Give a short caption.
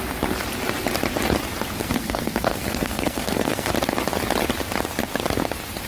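Steady rain falling, with many separate drops striking and splashing on surfaces in a dense, irregular stream of small taps.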